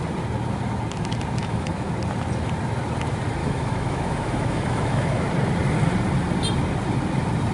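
Steady street traffic rumble, with a few faint clicks a little over half a second in and a brief high chirp about six and a half seconds in.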